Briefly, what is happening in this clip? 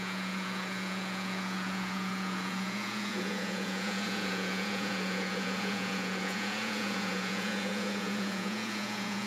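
Arno Power Max 1000 countertop blender running continuously, blending raw carrots with eggs and oil into carrot cake batter.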